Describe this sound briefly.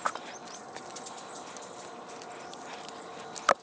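Tree-climbing gear being handled: rope, straps and a climbing stick rustling and knocking against the bark.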